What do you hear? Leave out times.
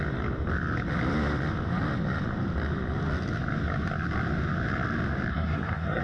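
Dirt bike engine running loudly and steadily at high revs under racing load, heard from a camera mounted on the bike.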